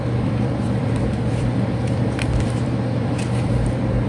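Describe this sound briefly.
A steady low electrical or motor hum, even in level, with a few faint short clicks scattered over it.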